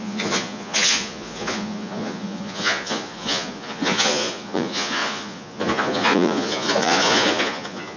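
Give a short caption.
Metal tools and sockets clinking and clattering as someone rummages through a tool chest for a socket.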